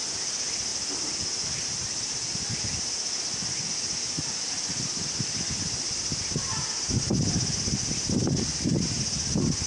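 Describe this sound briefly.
Steady high-pitched chorus of insects droning on without a break.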